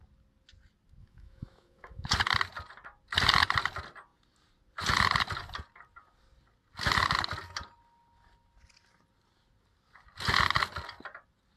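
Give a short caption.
1927 Peugeot P 102 B motorcycle engine being started: a run of short sputtering bursts.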